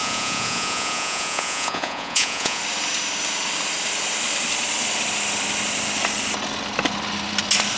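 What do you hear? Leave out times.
TIG welding arc and shielding gas hissing steadily while steel hex nuts are welded to a steel plate, with a steady high-pitched whine from a faulty gas pressure regulator.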